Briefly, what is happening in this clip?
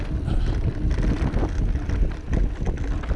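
Mountain bike riding down a dirt singletrack: a continuous low rumble of the tyres over dirt and roots, with frequent short knocks and rattles from the bike as it rides over the bumps, and wind on the microphone.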